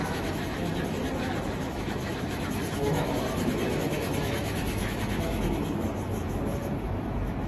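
Yellow crayon rubbed back and forth on paper in quick, steady scribbling strokes as an area is coloured in.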